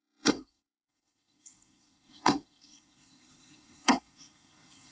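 Three sharp impact hits, each cut short with a quick decay, the second about two seconds after the first and the third about a second and a half later.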